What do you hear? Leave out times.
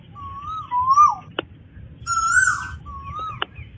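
Recorded lure bird call played on loop from loudspeakers beside a bird-trapping net.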